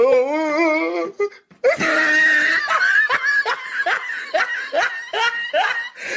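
Loud laughter. A drawn-out, wavering vocal sound comes first, and after a short break it turns into a run of repeated laughing bursts, about two or three a second.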